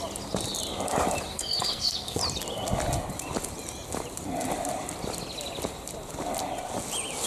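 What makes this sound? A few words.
footsteps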